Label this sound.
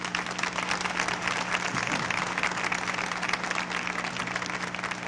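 applause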